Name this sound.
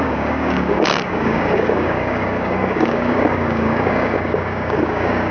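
UTV engine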